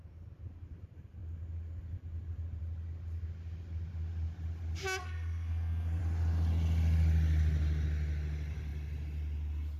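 A railway track-maintenance draisine running past, its low steady engine hum growing louder as it approaches and passes. It gives one short horn toot about four and a half seconds in.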